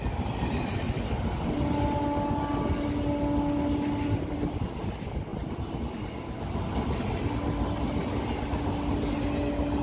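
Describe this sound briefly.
Passenger train coaches running past at speed, wheels clattering on the rails.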